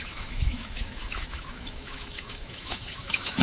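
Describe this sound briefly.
Water trickling and splashing as it is poured out of a metal can onto wet grass.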